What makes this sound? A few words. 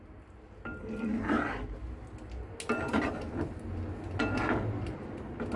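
spatula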